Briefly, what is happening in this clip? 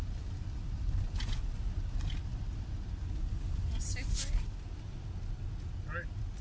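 Car cabin noise while driving: a steady low engine and tyre rumble.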